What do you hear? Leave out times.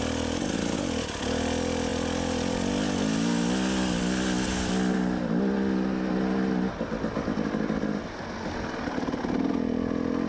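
KTM two-stroke enduro dirt bike under way on a muddy track, its engine note rising and falling with the throttle in repeated revs.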